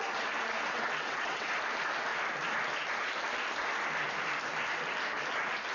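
Audience applauding steadily at the end of a performance.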